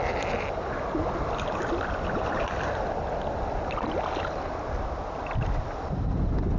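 Hooked catfish splashing and thrashing at the water's surface close to the bank, with scattered small splashes and a louder thump about five and a half seconds in. Wind rumbles on the microphone near the end.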